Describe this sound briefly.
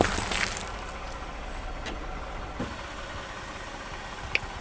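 A car's tyre rolling over and flattening packets of M&M's candy on asphalt.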